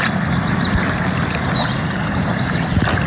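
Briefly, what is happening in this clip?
An engine running steadily with a low drone, with a few sharp clicks scattered through it.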